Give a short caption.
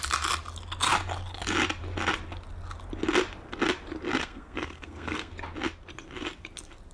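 Close-miked crunching and chewing of crisp baked cheese crackers made with kaki no tane rice-cracker pieces.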